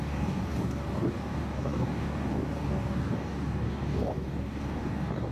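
Auto-rickshaw riding along a road: its small engine runs with a steady low rumble, with wind buffeting the microphone.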